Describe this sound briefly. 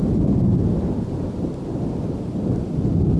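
Low rolling rumble of thunder that slowly fades.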